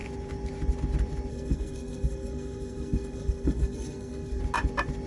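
Wooden spatula mashing boiled potatoes in a stainless steel bowl: soft dull thuds, with two sharper knocks close together near the end, over a faint steady hum.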